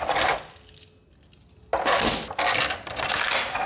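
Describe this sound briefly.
Packaging being handled: a cardboard toy box opened and its thin plastic tray taken out, in a series of loud rustling, scraping and crinkling bursts with a few sharp knocks between them.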